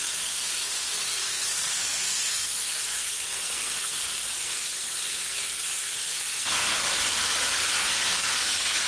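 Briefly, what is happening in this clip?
High-pressure spray nozzle blasting old paint off the steel side of a caboose.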